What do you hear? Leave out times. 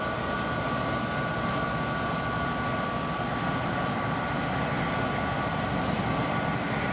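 Jet airliner engines running: a steady rush of noise with several high whining tones that drift slightly in pitch.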